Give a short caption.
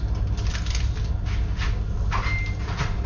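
Aluminium-foil package crinkling and rustling as it is handled and set down on a wire grill rack over a gas stove burner, giving many irregular light clicks over a steady low hum.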